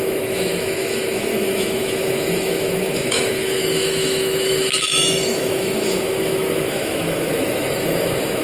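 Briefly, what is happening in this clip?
Hand hammer peening a hot rivet on a pair of blacksmith's tongs against an anvil.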